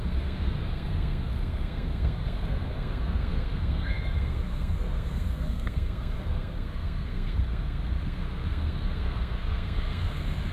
Garak-ro, Gimhae-si - In the corner of the road
In the corner of the road, Traffic Sound, Cold night
Gyeongsangnam-do, South Korea, 15 December 2014, ~20:00